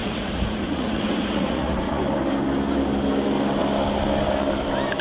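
Jet ski engine running steadily as it passes close by, over wind and wave noise.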